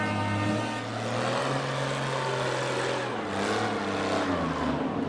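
Farmall 460 pulling tractor's engine running hard under the load of the pulling sled. Its pitch drops twice in the second half.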